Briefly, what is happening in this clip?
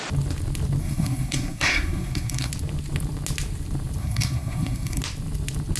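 Campfire crackling and popping, with a low rumble underneath and a few sharp loud pops.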